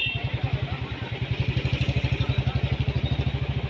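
Royal Enfield Bullet single-cylinder motorcycle engine running at low speed in slow traffic, its exhaust giving an even, rapid thump of about a dozen beats a second.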